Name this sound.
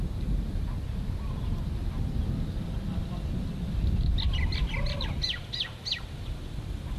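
wind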